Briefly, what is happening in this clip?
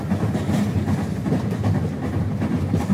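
Model railway train of small locomotive and loaded wagons running along the track: a steady low rumble with fine clicking from the wheels.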